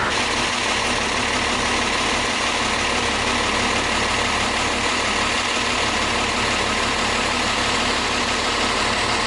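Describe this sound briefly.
A steady mechanical hum under a hiss.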